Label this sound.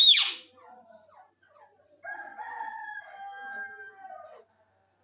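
parakeet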